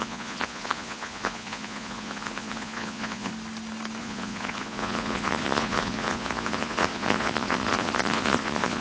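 Rain pattering steadily in dense fine drops, heavier in the second half, over a low steady hum.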